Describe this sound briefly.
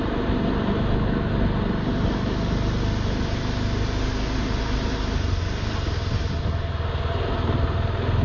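Single-cylinder adventure motorcycle running steadily while being ridden, its low engine rumble mixed with riding noise on the mic.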